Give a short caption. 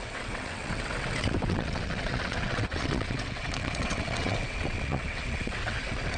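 Wind buffeting a GoPro action camera's microphone while riding a mountain bike downhill, mixed with tyres rolling and rattling over a dirt jump trail. The rush rises and falls with speed, dropping briefly a few times.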